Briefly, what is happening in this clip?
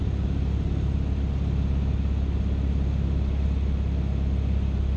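Cessna 152's four-cylinder Lycoming engine and propeller running steadily in flight, heard from inside the cockpit as a loud, even drone with airflow noise.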